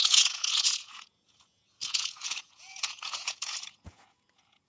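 Remote-control toy king cobra snake running over a stony surface: its wheels and plastic body scrape and crunch in three stop-start bursts as it keeps catching on the stones.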